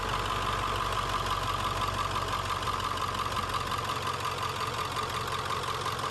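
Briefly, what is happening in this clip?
1997 International 3800 school bus's diesel engine idling steadily, heard close with the hood open.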